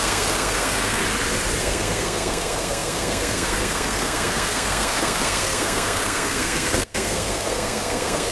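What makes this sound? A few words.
background noise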